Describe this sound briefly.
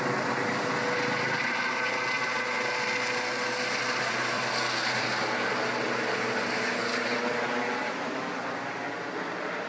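Helicopter passing low overhead.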